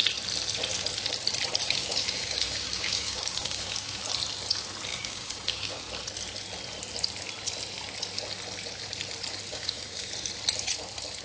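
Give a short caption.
Egg-coated meatballs deep-frying in hot oil in a wok: a steady sizzle that slowly dies down as the batter sets.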